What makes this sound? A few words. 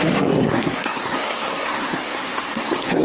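bicycle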